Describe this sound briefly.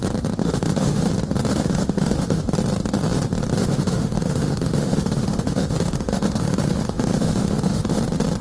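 Festival fireworks going off in a continuous barrage. Explosions follow so closely that they merge into one steady, loud roar.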